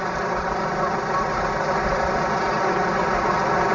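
Fishing boat's engine idling steadily, with a constant even hum.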